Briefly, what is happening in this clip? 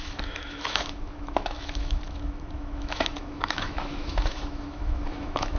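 Clear plastic wrapping crinkling as it is pulled off small cardboard model-car boxes.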